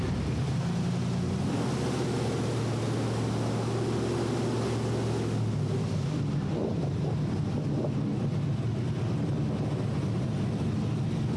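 Airboat's engine and propeller running loud and steady as the boat travels, its pitch shifting a few times, with wind noise on the microphone.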